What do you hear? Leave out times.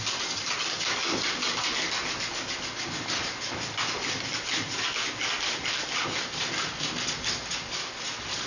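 Steel knife burnishing Venetian plaster.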